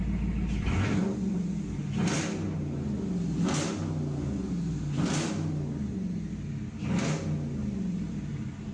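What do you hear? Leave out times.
2022 Dodge Challenger R/T 5.7-litre HEMI V8, breathing through Dynomax Race Bullet resonators in place of the stock mufflers with the resonators deleted, just fired on a cold remote start and running at a steady fast cold idle.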